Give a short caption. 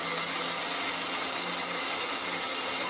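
Philips mixer grinder's motor switched on and running steadily at full speed, its blades grinding roasted tomato, garlic and coriander into a chutney paste in a steel jar.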